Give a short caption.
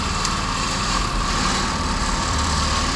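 Engine of a homemade backhoe running steadily while the boom and bucket dig, with a steady high whine over the engine sound. The engine swells a little now and then as the hydraulics take load.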